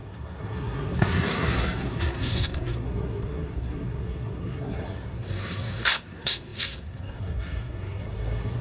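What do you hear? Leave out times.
Oxy-acetylene torch hissing as it gas-welds the steel scooter frame tube with a filler rod.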